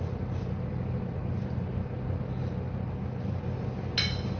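A steady low hum runs throughout. A single clink of a metal fork against a ceramic plate comes about four seconds in.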